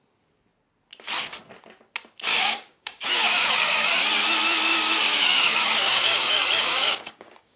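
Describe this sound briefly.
Hilti SFE 2-A12 12 V cordless drill driver boring into a timber beam with a 22 mm auger bit.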